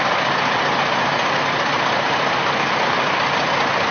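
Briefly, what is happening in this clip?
DMF15HSA-DI diesel engine of a stationary KiHa 40-series railcar idling steadily.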